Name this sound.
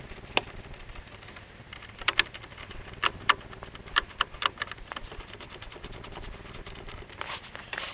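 socket wrench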